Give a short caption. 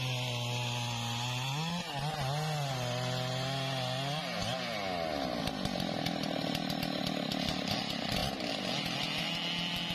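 Large two-stroke chainsaw cutting through a thick trembesi (rain tree) trunk.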